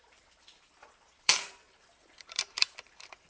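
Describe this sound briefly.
PCP air rifle shots.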